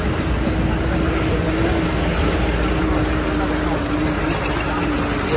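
4x4 jeep running steadily while climbing a rough, stony mountain jeep track, heard from on board: a steady engine hum over a heavy low rumble.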